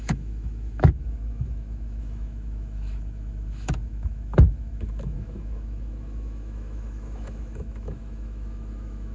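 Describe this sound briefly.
Sharp clicks and knocks as the sun visor and its vanity mirror cover are handled.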